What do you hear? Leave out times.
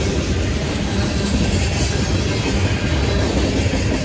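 Ballast hopper cars of a freight train rolling past, their steel wheels rumbling and clacking over the rails.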